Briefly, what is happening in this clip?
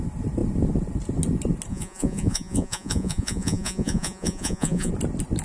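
Chopsticks beating eggs in a bowl.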